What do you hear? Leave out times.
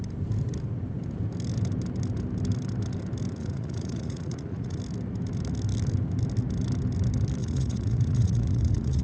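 A car driving, heard from inside the cabin: a steady low rumble of engine and tyres on the road.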